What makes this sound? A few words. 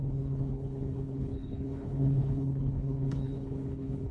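outboard motor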